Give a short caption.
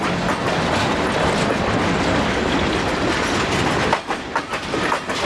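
Freight train rolling past at close range.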